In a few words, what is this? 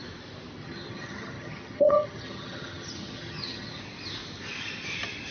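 crow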